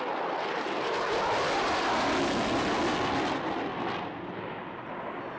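Jet noise from an F-22 Raptor's two turbofan engines as the fighter flies a low display pass: a loud, dense rushing sound. About four seconds in it loses its hiss and drops, then builds again near the end.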